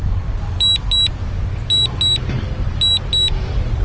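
High-pitched double beeps, one pair about every second, from a DJI Mini 2's return-to-home alert: the signal that the drone is flying itself back to the home point.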